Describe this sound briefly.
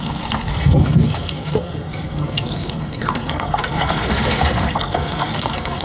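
Kitchen tap running steadily into a shallow bowl of water with sun conures bathing in it. A few short sharp sounds stand out.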